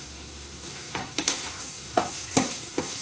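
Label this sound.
spatula stirring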